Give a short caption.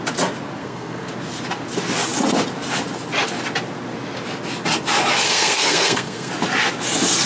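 A cardboard shipping box being handled and opened.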